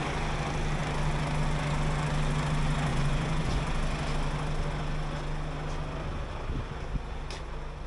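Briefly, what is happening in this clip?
Truck's diesel engine idling steadily.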